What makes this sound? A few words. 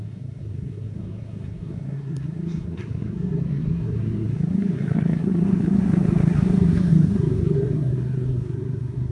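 engine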